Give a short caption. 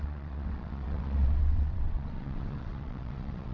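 Strong wind buffeting the camera microphone in gusts.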